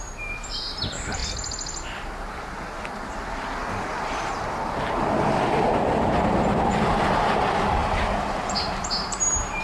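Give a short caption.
Small birds chirping on and off.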